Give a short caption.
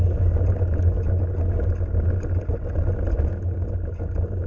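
A mountain bike on a fast descent over a gravel and rock trail: a steady loud rumble of wind buffeting the microphone and tyres rolling on loose stones, with small rattles and knocks from the rough ground.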